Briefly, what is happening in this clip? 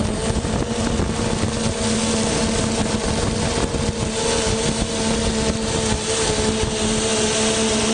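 Quadcopter drone's motors and propellers humming steadily close to the microphone over a constant rush of air.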